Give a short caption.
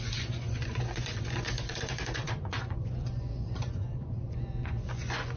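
Paper sticker sheets being handled and laid down on a binder.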